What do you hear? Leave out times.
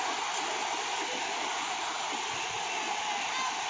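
Whitewater river rapids rushing steadily over rocks, a constant, even roar of water.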